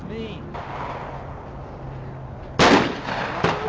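A single loud shotgun blast about three seconds in, followed a little under a second later by a shorter, sharper crack.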